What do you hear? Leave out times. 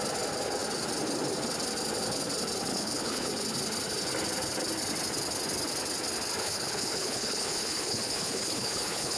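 Live-steam Gauge 1 model of a Southern Pacific F-4 2-10-2 locomotive running on track: a steady hiss of steam with the rumble of its wheels on the rails.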